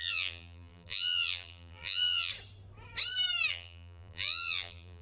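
A very young kitten crying with repeated high-pitched mews, about one a second. Each mew rises and then falls in pitch.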